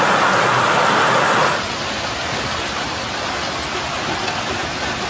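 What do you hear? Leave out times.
Heavy hailstorm: hailstones and rain pelting the street in a dense, steady hiss.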